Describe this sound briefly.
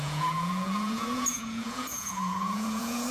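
Toyota Mark II's turbocharged 1JZ-GTE straight-six revving hard again and again.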